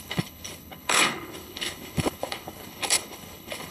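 Paper rustling as a greeting card is handled and opened, with one short, sharp crackle about a second in, then small clicks and soft rustles.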